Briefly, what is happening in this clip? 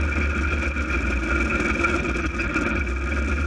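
Polaris RZR 800 side-by-side's twin-cylinder engine running at a fairly steady pace under way, with a deep drone and a steady high whine.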